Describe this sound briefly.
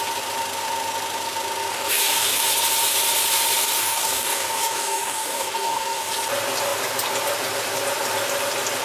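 Car engine idling steadily with a constant whine, while a stream of green coolant pours out of a flush hose hung off the radiator and splashes below.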